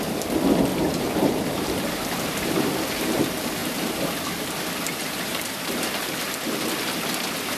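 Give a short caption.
Mountain thunderstorm: steady rain falling.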